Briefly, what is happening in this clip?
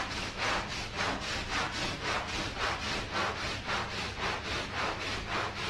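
Stiff-bristled deck brush scrubbing a soap-lathered Persian rug in quick, regular back-and-forth strokes, the bristles working through suds and water.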